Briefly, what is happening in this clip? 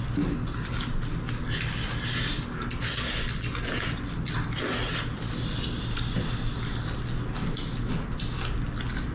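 People eating a meal: chewing and mouth sounds with small, irregular clicks and smacks of food and dishes, over a steady low hum.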